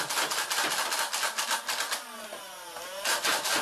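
Nerf Hail-Fire flywheel dart blaster firing foam darts in rapid succession, about seven or eight shots a second, over the whine of its spinning flywheel motors. The shots stop for about a second past the middle, leaving only the motor whine shifting in pitch, then start again.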